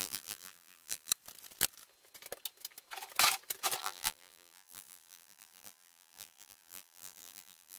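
Loose steel bolts, washers and a socket wrench clinking and clicking in irregular short knocks while a benchtop mini mill is unbolted from its bench, with a brief scraping rustle about three and a half seconds in.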